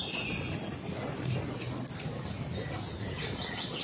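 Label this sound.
bird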